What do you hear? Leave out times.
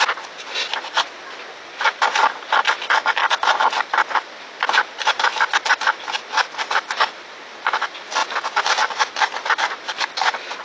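Kitchen knife slicing spring onions into thin rounds on a cutting board: quick runs of crisp blade strokes that knock on the board, broken by short pauses.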